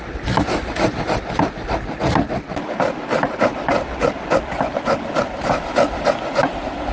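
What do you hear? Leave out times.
Knife slicing onions on a wooden cutting board.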